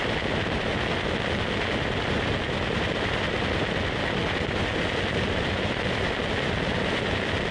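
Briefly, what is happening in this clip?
Steady hiss of a silent film transfer, even and unchanging, with a few faint clicks; no sound from the scene itself.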